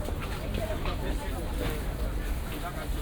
maybachufer: wochenmarkt, obst- und gemüsestand - market ambience
afternoon market ambience, looking for bread and olives. the sound of
thin plastic bags is everywhere.
(PCM D50, OKM2)
Berlin, Germany, 17 December, ~15:00